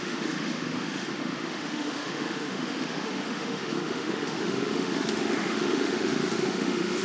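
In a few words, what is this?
engine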